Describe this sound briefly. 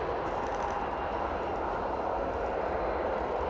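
Boeing 737-8 MAX's CFM LEAP-1B turbofan engines running during the landing rollout.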